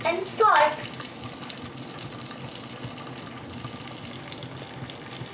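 Popcorn kernels and spices frying in melted butter and oil in an aluminium pot, a faint steady sizzle, before any kernels have popped.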